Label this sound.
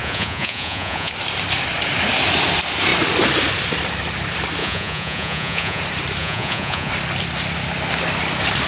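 waves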